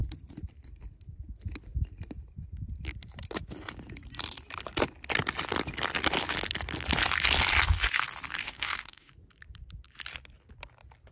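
Thin plastic shrink-wrap film torn off a clear plastic capsule and crumpled in the hand: a dense crinkling that is loudest from about four and a half to nine and a half seconds in. Scattered light plastic clicks and rustles before and after it.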